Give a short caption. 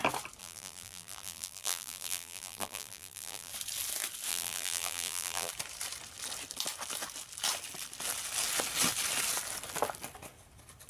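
A cardboard shipping box being opened with a hobby knife: the blade scraping through the packing tape and the flaps rustling, with small knocks against the desk.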